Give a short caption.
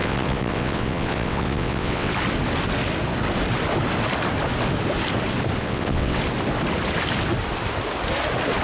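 Rushing river water around a kayak's bow, mixed with wind on the microphone, with scattered short splashes.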